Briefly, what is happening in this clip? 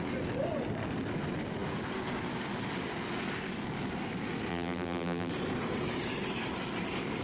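Racing kart engines running hard, their pitch repeatedly dipping and rising again as the karts go round the track.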